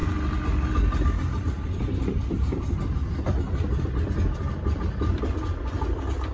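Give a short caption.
A 40 hp outboard motor running steadily and driving a small speedboat along a river: an even, deep engine drone with water and wind noise over it, starting abruptly.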